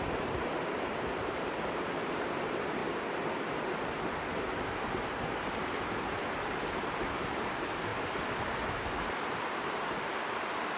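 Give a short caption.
Steady rushing of river water at the bank, with its tone shifting abruptly a few times.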